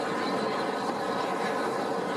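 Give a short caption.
Steam-hauled train running steadily at speed behind Bulleid West Country Pacific No. 34046 Braunton, heard from an open carriage window: a continuous rush of wheels on rail and passing air.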